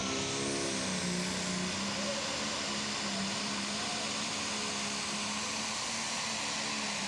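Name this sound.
tractor engine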